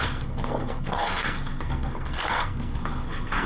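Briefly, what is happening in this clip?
A sealed box of trading cards being opened.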